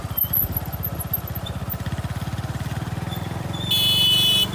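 Motorcycle engine running at low revs with a rapid, even firing pulse. A brief high-pitched tone sounds about four seconds in.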